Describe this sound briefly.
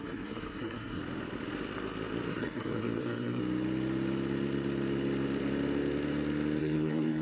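BMW S1000RR M Sport's inline-four engine running as the bike rides slowly through traffic.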